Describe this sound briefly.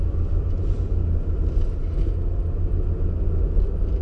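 1994 Jeep Grand Cherokee driving, heard from inside the cabin: a steady low rumble of engine and road noise.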